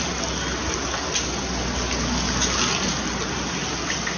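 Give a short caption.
Oysters being shucked: a few sharp clicks of a metal pick prying at oyster shells over a steady rush of water.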